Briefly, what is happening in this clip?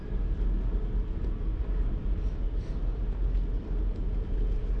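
Steady wind buffeting on the microphone and tyre rumble from a bicycle riding along a paved path.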